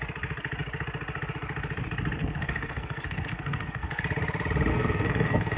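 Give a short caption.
Small vehicle engine running, with a fast, even low pulsing.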